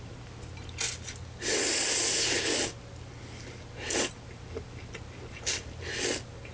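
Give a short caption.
Buckwheat soba noodles being slurped in several short bursts.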